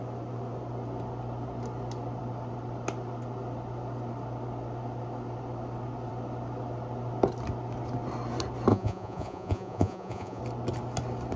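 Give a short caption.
A steady low hum throughout.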